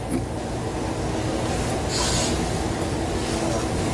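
Steady low hum of studio room noise, with one short breath close to a microphone about two seconds in.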